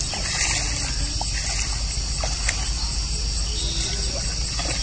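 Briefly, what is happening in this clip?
Steady chorus of insects: a high, continuous shrill with fast, even pulses.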